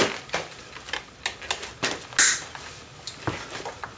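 Clicks and knocks of a wood clamp being released and taken off a motorcycle's squeezed clutch lever, with one sharp clack a little past halfway louder than the rest.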